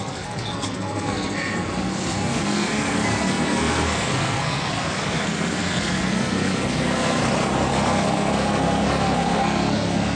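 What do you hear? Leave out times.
A motor vehicle running past.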